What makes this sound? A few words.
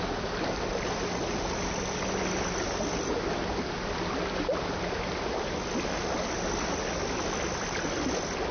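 crickets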